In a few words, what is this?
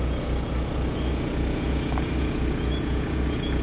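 engine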